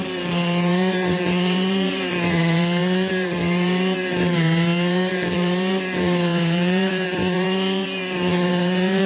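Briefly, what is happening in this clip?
Small handheld two-stroke engine running at high revs.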